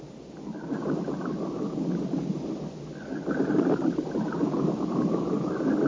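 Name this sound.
water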